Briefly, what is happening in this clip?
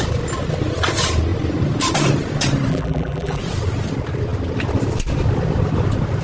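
Sharp knocks and clicks at irregular intervals, about a dozen of them, over a steady low rumble.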